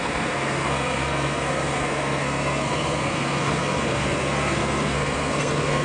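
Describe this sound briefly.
Diesel engine of an International tractor-trailer pulling up a steep grade: a steady, low drone that grows slightly louder as the truck approaches.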